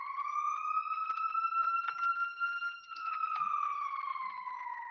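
A loud siren-like wail with overtones that rises in pitch for about three seconds and then slowly falls, with a few faint clicks over it.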